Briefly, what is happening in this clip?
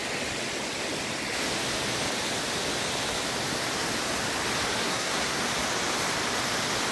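Steady, even rush of falling water.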